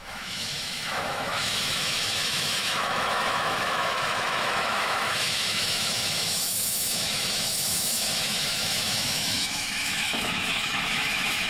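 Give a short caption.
Hand-held gas torch flame hissing as it melts sterling silver in a melting dish for casting.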